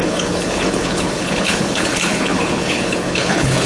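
Two people chewing egg rolls and a rice-paper spring roll, with scattered small crackles and mouth clicks and one soft low thump near the end.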